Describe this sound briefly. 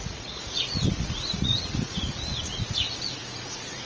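Small birds chirping and calling.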